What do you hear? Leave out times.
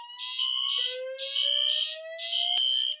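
Fire alarm system in alarm after a pull station activation.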